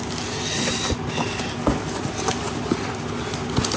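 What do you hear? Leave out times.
A parcel being handled and opened by hand: scattered light clicks and knocks of the packaging.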